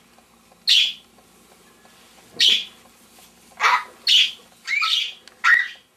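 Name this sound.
bird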